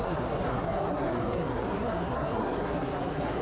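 Shopping-mall ambience: a steady murmur of shoppers' voices in a large echoing hall, with footsteps on the tiled floor.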